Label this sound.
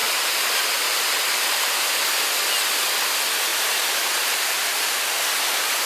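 river rapid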